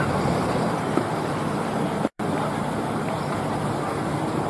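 Steady outdoor background noise, an even hiss and rumble with no clear event, cut by a brief total dropout about halfway through where two clips are joined.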